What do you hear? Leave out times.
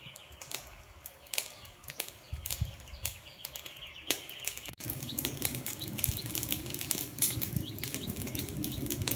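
Wood campfire crackling.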